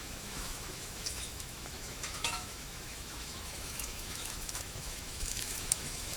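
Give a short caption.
Small wood fire of twigs crackling faintly inside an Emberlit stamped stainless-steel backpacking stove.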